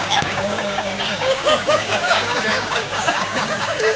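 Several people laughing and chuckling softly.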